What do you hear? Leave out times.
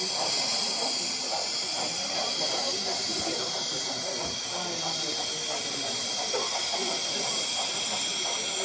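Steam sound of a gauge 1 brass model of a Prussian T 9.3 (class 91.3-18) tank locomotive.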